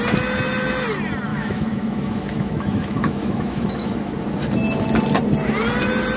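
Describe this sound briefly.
Electric heat gun running with a steady motor-and-fan hum.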